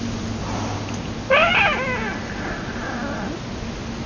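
A very young kitten meowing once, a short call that falls in pitch, about one and a half seconds in.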